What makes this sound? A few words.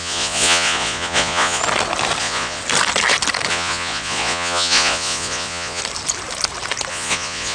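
river water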